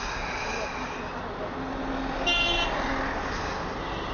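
Steady wind and road noise from riding a motorcycle, with a short horn toot about two and a half seconds in.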